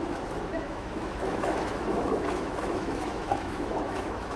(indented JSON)
{
  "title": "Décoration de Noël",
  "date": "2009-12-24 23:59:00",
  "description": "Orléans\nLe vent sengouffre dans les décorations de Noël : lamelles de plexiglass",
  "latitude": "47.90",
  "longitude": "1.90",
  "altitude": "114",
  "timezone": "Europe/Paris"
}